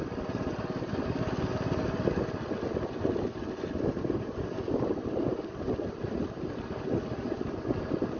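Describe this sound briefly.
Motorcycle engine running at low speed along a rough dirt track, with wind buffeting the microphone.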